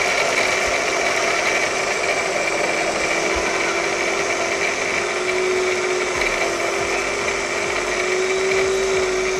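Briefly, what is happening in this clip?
Small electric food chopper running steadily as its blades mince red onion and garlic, a constant motor whine throughout.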